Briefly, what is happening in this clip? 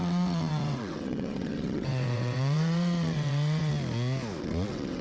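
Two-stroke chainsaw running at full throttle in several bursts, dropping back toward idle and revving up again between them.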